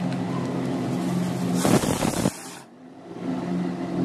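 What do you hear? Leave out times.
Kitchen utensils knocking and scraping against a stainless-steel mixer-grinder jar as ingredients are tipped in.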